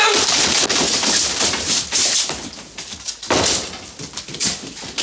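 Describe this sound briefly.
Schoolboys getting to their feet in a classroom: wooden benches and desks scraping and knocking, feet shuffling, with a brief murmur of voices.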